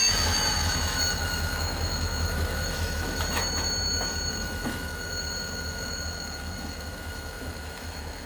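Diesel locomotives and a flat car rolling past, the wheels squealing in steady high-pitched tones over a deep rumble. A few sharp knocks from the wheels come midway. The whole sound fades steadily as the train moves away.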